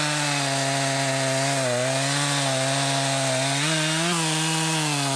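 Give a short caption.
Echo Timberwolf 59cc two-stroke chainsaw cutting into a pine trunk at full throttle, its pitch sagging and recovering as the chain loads up in the cut.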